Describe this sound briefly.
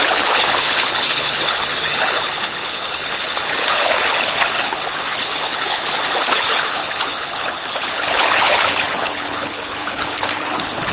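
Small waves lapping on a pebble shore.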